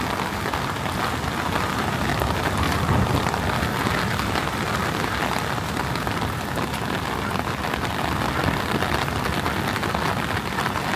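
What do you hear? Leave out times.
Heavy rain falling steadily, pattering on surfaces.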